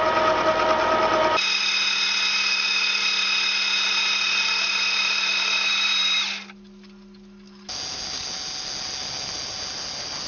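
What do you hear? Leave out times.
End mill on a milling machine cutting the wall of a gunmetal boiler-dome casting: a steady, ringing machining whine. Its pitch changes at cuts in the footage.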